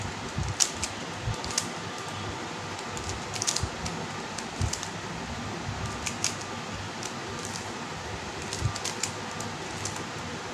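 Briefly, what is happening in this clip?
A 3x3 Rubik's cube being turned quickly by hand, the same move sequence run over and over to solve it: scattered sharp clicks of the plastic layers snapping round, over a steady background hiss.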